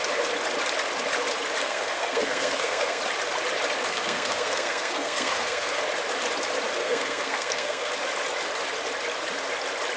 Bastrop County, TX, USA - Alum Creek
Recorded inside a concrete pipe under Park Rd 1C (between Bastrop and Buescher State Parks) with Alum Creek passing underway. Equipment: Marantz PMD661 & a stereo pair of DPA 4060's
29 June 2015, 17:00